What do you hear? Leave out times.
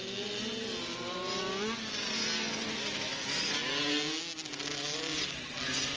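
Several small 65 cc two-stroke youth motocross bikes racing together, their engines overlapping as they rev up and drop back again and again through the corners and straights.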